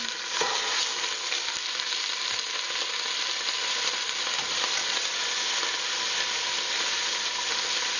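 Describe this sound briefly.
Marinated chicken drumsticks with onions and garlic frying in hot oil in a stainless steel pot: a steady sizzle with a few sharp clicks.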